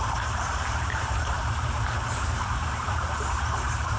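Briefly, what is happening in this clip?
Steady insect chorus in summer woods, a continuous even buzz, over a low steady rumble.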